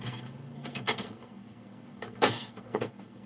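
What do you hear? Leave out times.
Scattered clicks and knocks of a flat-panel TV's plastic frame and trim being handled as the set is turned over and lifted.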